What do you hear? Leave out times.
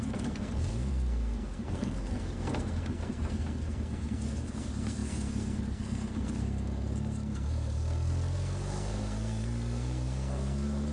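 1957 Škoda 440 Spartak's four-cylinder engine running under way, heard from inside the cabin with road noise.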